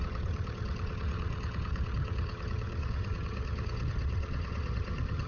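Gehl skid-steer loader's engine running at a steady idle, an even low hum with no change in speed.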